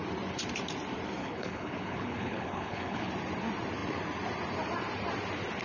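Steady outdoor background noise, with a few sharp clicks about half a second in and another near the end.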